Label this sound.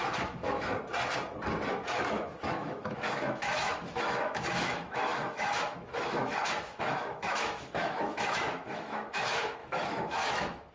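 hand plane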